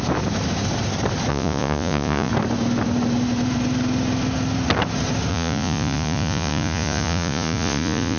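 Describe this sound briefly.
Dune buggy engine running while driving, its pitch rising and falling with speed and gear changes, over road and wind noise.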